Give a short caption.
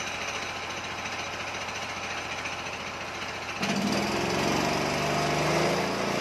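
Engine of a homemade band sawmill running steadily.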